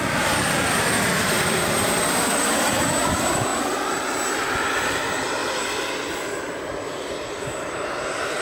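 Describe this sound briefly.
Pahl Taurus two-stage turbine and five-blade main rotor of a large-scale RC Mi-24 helicopter in flight.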